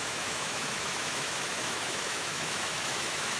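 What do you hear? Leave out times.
Rocky mountain stream rushing over and around boulders in white-water rapids: a steady, even rush of water.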